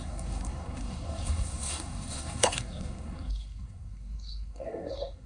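Outdoor handheld ambience: rustling and low rumble from handling, a single sharp click a little under two and a half seconds in, and faint bird chirps in the second half.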